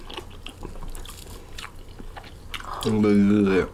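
Close-up eating of fried chicken wings: biting and chewing with small crunchy clicks, then a short low hummed voice near the end.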